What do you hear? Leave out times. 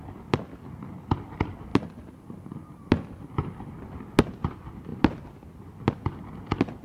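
Aerial firework shells bursting in a display.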